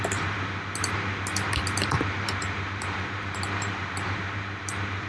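Scattered, faint clicks of a computer keyboard and mouse, bunched in the first couple of seconds and sparser after, over a steady low hum.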